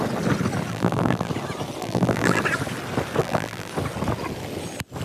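Wind buffeting the microphone in a rough, uneven rush of gusts, with the sea's surf behind it.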